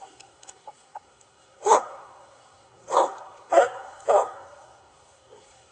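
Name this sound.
chicken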